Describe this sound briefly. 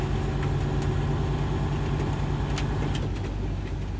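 Cabin noise from a car driving at highway speed in heavy rain: a steady engine and tyre drone on the wet road, with many sharp ticks of rain striking the windshield and roof.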